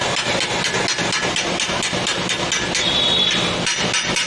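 Hand hacksaw cutting a thin steel strip, a quick, even run of rasping strokes, about five a second, with a brief metallic ring about three seconds in.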